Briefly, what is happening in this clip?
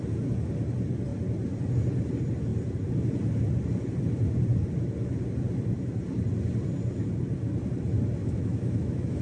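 Iveco Stralis 570XP lorry on the motorway, its Cursor 13 inline-six diesel and tyre noise making a steady low drone at constant cruising speed.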